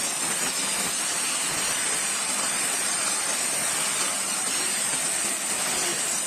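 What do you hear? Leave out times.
Hand-held gas torch burning steadily against a stone slab, a continuous hiss with a steady high edge, as the flame sweeps the face to give it a flamed (textured) finish.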